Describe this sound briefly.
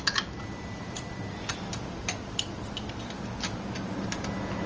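Scattered light metallic clicks and ticks of a feeler gauge blade tapping and sliding under a machinist's steel straight edge laid across an engine block's deck, checking the deck for warpage.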